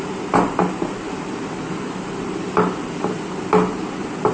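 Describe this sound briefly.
Toy dolls being handled and set down on a plastic toy table and chairs: about seven light, sharp knocks in small groups over a steady room hiss.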